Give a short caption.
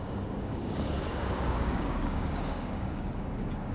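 Street traffic ambience.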